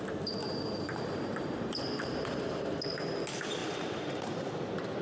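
Table tennis ball clicking back and forth off the bats and the table in a rally, sharp knocks about every half second, several of them ringing with a short high ping. A steady low murmur of a large hall lies underneath.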